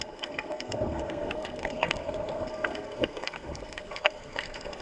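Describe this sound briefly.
Underwater ambience heard through a GoPro in its housing: a steady hum with many scattered clicks and crackles over it.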